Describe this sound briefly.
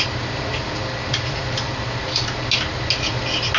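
Irregular light clicks and taps of a small metal utensil against a metal muffin pan as seasoned chicken thighs are pressed and shaped into the cups.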